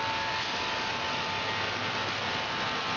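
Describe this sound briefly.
Steam-engine-driven sawmill saw running and cutting into a log on the carriage, a steady dense noise.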